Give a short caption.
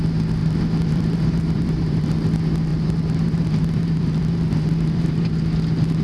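Airbus A330/340 cabin noise in flight: the jet engines and airflow make a steady drone, with a constant low hum over a rumble.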